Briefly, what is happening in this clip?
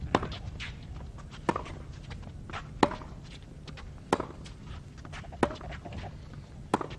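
Tennis ball struck back and forth in a baseline rally on a hard court.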